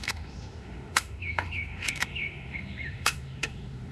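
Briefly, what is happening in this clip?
Toy Glock-style pellet pistol being shot at drink cans: about a dozen sharp clicks and snaps, several in quick pairs, from the spring firing and the pellets striking the tin cans. Birds chirp behind, over a low steady hum.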